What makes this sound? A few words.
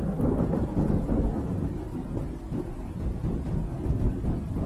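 thunderstorm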